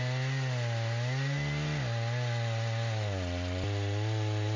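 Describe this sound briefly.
Two-stroke chainsaw engine running at high revs on an Alaskan chainsaw mill, cutting lengthwise through a log; its pitch sags and recovers as the chain loads up in the cut.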